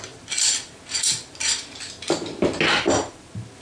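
A hand tool working against metal hardware on a wooden jig: a series of about seven short metallic scrapes and clicks, the loudest cluster near three seconds in.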